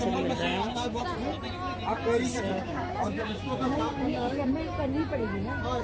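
Indistinct talk of several people nearby, voices overlapping in crowd chatter.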